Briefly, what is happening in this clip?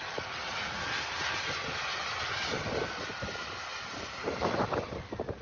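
Diesel engine of a cab tractor with a front loader running as it drives around on gravel, its pitch rising and falling with engine speed. Irregular low rumbles of wind hit the microphone throughout.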